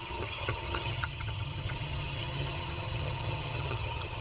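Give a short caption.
Tractor engine running under way, heard close to its vertical exhaust stack, with a heavy low rumble and rattling clatter.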